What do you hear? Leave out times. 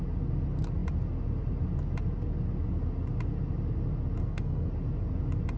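The 2016 Maserati Ghibli S's 3.0-litre twin-turbo V6 idling steadily in Park, heard from inside the cabin.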